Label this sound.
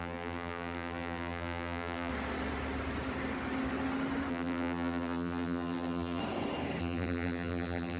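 diesel railcar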